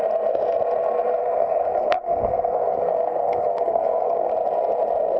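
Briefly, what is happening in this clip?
Muffled underwater noise picked up by a camera moving along a fouled yacht hull: a loud, steady hum with scattered knocks and scrapes.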